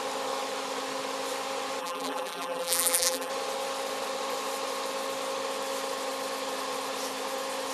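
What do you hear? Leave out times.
A brief rattle of clicks.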